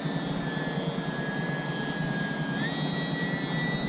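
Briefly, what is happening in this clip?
Small electric RC plane, an E-flite UMX Turbo Timber, whining in flight from its motor and propeller. The pitch sags slightly.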